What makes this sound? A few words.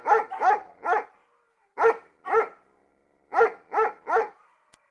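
dog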